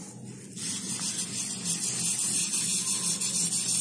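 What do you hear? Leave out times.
Dry pastel scratching across sketchbook paper. It starts as long continuous strokes.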